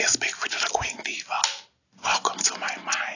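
A person whispering close into a studio microphone, with a short pause about halfway through. Near the end a steady high hiss comes in.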